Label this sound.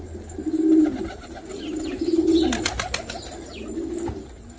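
pigeon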